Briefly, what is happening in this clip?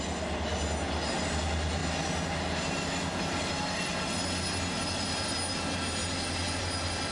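MARC diesel-hauled commuter train rolling across a stone viaduct overhead, its wheels squealing with thin high tones over a steady rolling rumble.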